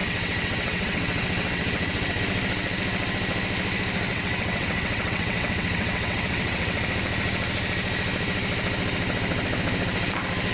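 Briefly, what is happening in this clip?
Band saw running steadily while its blade rips a long kenanga wood board lengthwise: a constant machine drone with a steady high cutting whine, unchanging throughout.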